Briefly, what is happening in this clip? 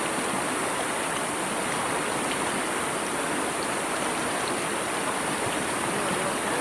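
Shallow river water running over a rocky bed, an even, steady rush.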